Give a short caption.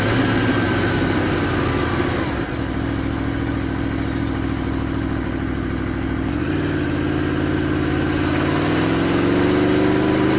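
2015 Aprilia Tuono V4R's V4 engine through its stock exhaust while riding.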